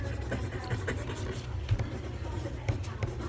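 Pencil writing on paper: light, irregular scratching strokes and small ticks as the tip moves across the page.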